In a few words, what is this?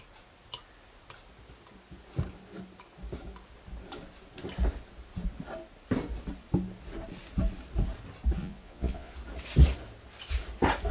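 clock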